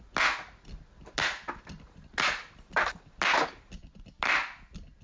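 Six sharp clap-like hits, evenly spaced about once a second, each with a short ringing tail.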